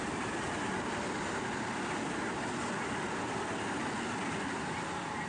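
JR West electric commuter train passing through the station, its wheels and running gear loud and steady, then easing off near the end as the last car clears.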